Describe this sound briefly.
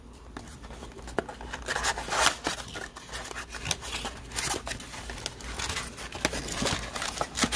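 Hands opening a cardboard trading-card box: the plastic wrap is slit and scraped away, and the cardboard lid is worked open, giving irregular scraping, rubbing and crinkling with small clicks.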